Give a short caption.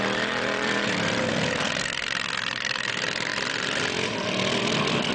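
Modified racing lawn mower engines running hard, their pitch climbing and dropping again and again as the mowers accelerate down the straights and back off into the corners.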